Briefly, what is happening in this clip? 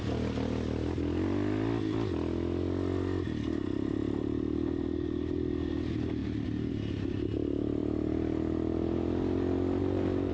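Dirt bike engine running under load on rough trail, its revs rising and falling as the throttle opens and closes, with occasional clatter from the bike over the rutted ground.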